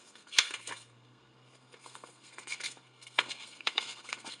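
Paper user manual being handled and opened, its pages leafed through: a sharp paper rustle about half a second in, then a run of short crisp crinkles in the second half.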